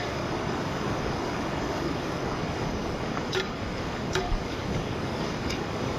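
Steady rush of a fast-flowing river, with a few sharp clicks or knocks on top: one shortly after the start, then one near the middle and a quick pair just after it.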